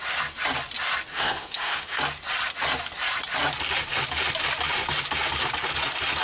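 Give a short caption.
Wood scraping and knocking as a log is slid into a plywood jig.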